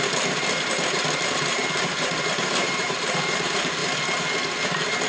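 KitchenAid electric hand mixer running steadily, its beaters whipping egg yolks and sugar in a glass bowl, with a thin steady high whine from the motor.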